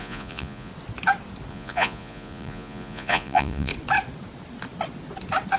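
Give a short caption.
Tabby cat chattering at something it is watching through a window: short, stuttering chirps that come in quick clusters of several calls, with brief pauses between the clusters.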